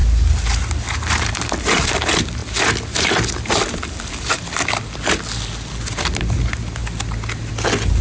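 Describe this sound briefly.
Glossy slime being peeled from a plastic tray and squeezed by hand, giving irregular sticky crackles, pops and tearing sounds. A quiet low hum runs underneath.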